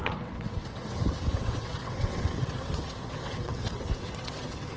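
Bicycle tyres rolling over a gravel rail trail: a steady crackling hiss with scattered small ticks from loose stones.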